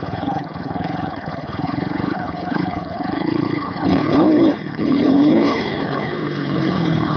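Pit bike engine running as the bike rides along. About four seconds in it is revved hard twice in quick succession, its pitch sweeping up and down each time, to lift the front wheel for a wheelie. It then settles back to a steady run.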